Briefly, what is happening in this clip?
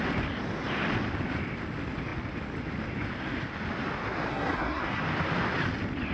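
Steady airflow rushing over the microphone of a paraglider in flight.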